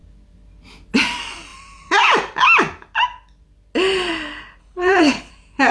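A woman's voice in several short bursts: breathy exclamations and sighs with pitch gliding up and down, after about a second of quiet.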